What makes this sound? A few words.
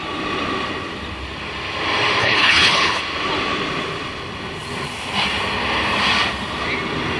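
wailing cry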